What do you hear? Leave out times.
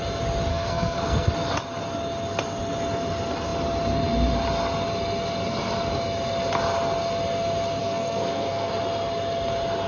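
Carpet extractor's suction motor running steadily with a constant whine as its wand sucks water out of a shag rug.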